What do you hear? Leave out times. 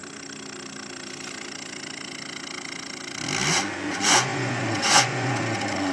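Car exhaust at the tailpipe as the engine is revved again and again with the gas pedal, the revs rising and falling.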